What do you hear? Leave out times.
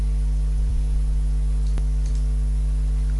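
Steady low electrical hum from the recording setup.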